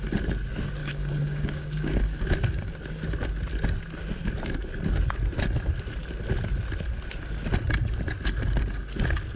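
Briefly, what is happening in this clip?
Mountain bike rolling over a dirt singletrack: steady rumble of wind on the microphone and tyres on the trail, with frequent rattling clicks and knocks from the bike over bumps. A thin, steady high tone runs underneath.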